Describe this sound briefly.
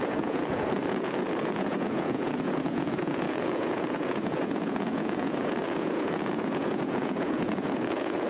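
Dense aerial fireworks barrage: shells bursting and crackling stars going off so thickly that the bangs run together into one steady, unbroken din.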